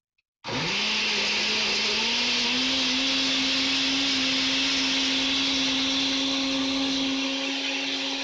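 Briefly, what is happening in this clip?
Countertop blender with a glass jar running, blending bananas, coconut oil, coconut sugar and water into a smoothie.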